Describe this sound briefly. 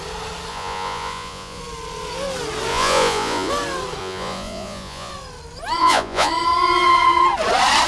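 Krieger 225 quadcopter's four 2205 2000KV brushless motors on 4S spinning HQProp 5x4x3 propellers, whining as it flies.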